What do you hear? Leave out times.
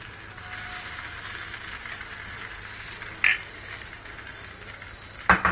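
Dal-and-rice dosa batter sizzling steadily in hot oil in a frying pan.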